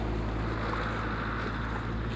Heinerscheid, Luxemburg - Kalborn, cow herd at main street
An einem windigen Sommertag, an einer Kuhwiese auf der einen größere Herde weidet. Der Klang der Kuhmünder die Gras fressen und vorbeifahrende Autos an der Hauptstraße. Im Hintergrund Maschinengeräusche aus dem Ort.
At a windy summer day near a meadow with a bigger cow herd. The sounds of the cows eating grass and passing by cars. In the distance machine sounds coming from the village.